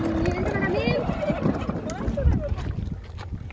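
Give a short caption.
Battery-powered ride-on toy jeep running.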